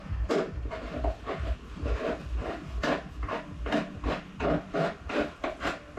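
A hand tool working on a Husqvarna 40 chainsaw, faint: a sharp click about half a second in, then from about halfway a run of short, even clicks, about three a second.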